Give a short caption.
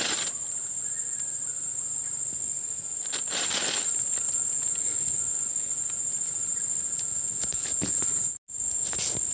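Steady, high-pitched insect chorus of crickets or similar.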